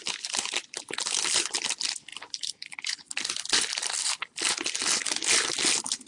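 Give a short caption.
Foil wrapper of a trading-card pack crinkling and tearing as it is opened by hand.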